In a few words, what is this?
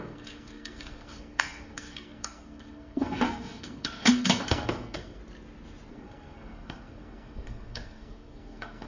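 hammer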